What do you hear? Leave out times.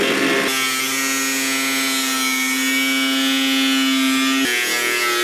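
Angle grinder with a thin cutoff wheel cutting through sheet steel, its motor pitch shifting as the wheel bites along the cut.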